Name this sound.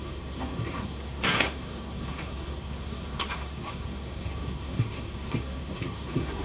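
clicks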